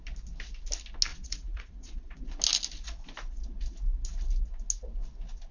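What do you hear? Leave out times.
Soft rustling and small clicks of a damp tissue being rubbed around a newborn kitten's mouth to wipe off milk.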